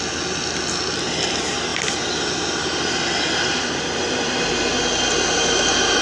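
A vehicle engine running with a steady whine and rushing noise that grows gradually louder. A deeper hum joins about two-thirds of the way through.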